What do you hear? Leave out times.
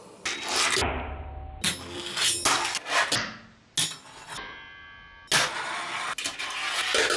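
A fingerboard clacking and rolling on a tabletop and a wooden ramp: a quick run of sharp clicks and knocks with short rolls between them.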